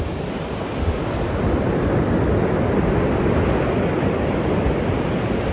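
Ocean surf breaking along an outer reef, a steady wash of waves that swells a little toward the middle.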